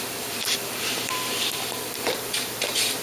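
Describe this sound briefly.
Ink brush and stick strokes on paper: irregular sharp taps, scratches and swishes as they strike and drag across the sheet, a few strokes much louder than the rest. A faint steady low hum runs underneath.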